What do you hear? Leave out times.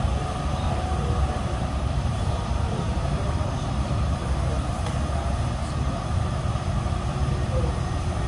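Steady roar of a gas-fired glory hole as glass on a blowpipe is reheated in its opening, a deep, even rush that does not change.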